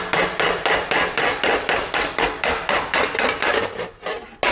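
Hammer blows on tack-welded sheet steel backed by a dolly, quick and even at about four a second, each with a short metallic ring, with a brief pause near the end before they start again: the sheet is being straightened after tack welding.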